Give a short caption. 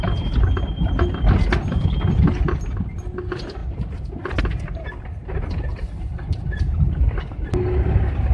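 GAZelle van driving over a broken, potholed road, heard from inside the cab: a steady low rumble of the van with frequent knocks and rattles as the wheels hit the bumps.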